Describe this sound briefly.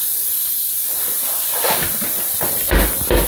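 Air hissing steadily out of a punctured tubeless mountain bike tyre, the leak not yet sealed by the sealant, slowly getting quieter.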